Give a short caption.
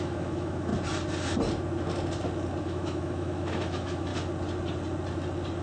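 Hot agar-agar solution poured in a thin stream from a blender jar into a plastic container: a faint trickle over a steady low hum.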